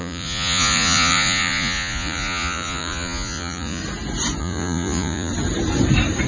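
A steam-hiss sound from a model Midland 4F steam locomotive lasts about two seconds near the start. It is followed by the steady running noise of the model train rolling along the track, with a few sharp clicks as the wheels cross rail joints.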